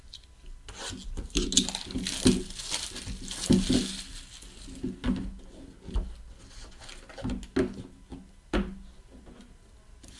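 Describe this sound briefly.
Trading-card boxes handled on a tabletop: a string of knocks and bumps as the boxes are lifted, set down and moved.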